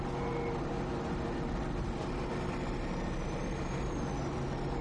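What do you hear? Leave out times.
Dennis Trident 2 double-decker bus under way, heard from on board: a steady engine and drivetrain drone over road rumble.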